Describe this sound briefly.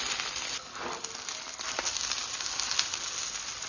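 Egg omelette sizzling in hot oil on a flat griddle as it is turned over with steel tongs.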